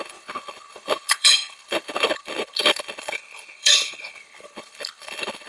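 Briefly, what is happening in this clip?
Cutlery clinking and scraping on a plate during a meal: a dozen or so sharp, irregularly spaced clicks.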